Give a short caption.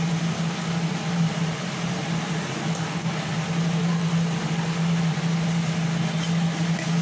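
Masala gravy sizzling as it fries in oil in a non-stick pan, over a steady low hum, with a few sharp clinks and scrapes of a metal spatula against the pan.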